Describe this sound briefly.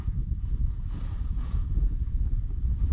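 Wind buffeting a selfie-stick action camera's microphone during a snowboard run downhill, a heavy low rumble. Over it comes the hiss of the snowboard's edge scraping across the snow, swelling and fading with the turns.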